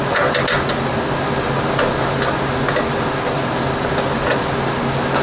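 Sharp small metal clicks and taps from a hand screwdriver and screw being worked into a lawn tractor's painted metal dash. There is a quick cluster in the first second, then single faint ticks about once a second. A steady low hum runs underneath.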